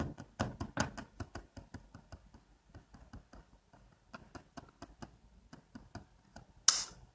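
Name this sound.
clicks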